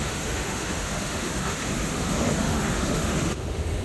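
Steady rushing and splashing of a small waterfall spilling over rock into a shallow pool. About three and a half seconds in, the sound cuts abruptly to a duller, lower rush.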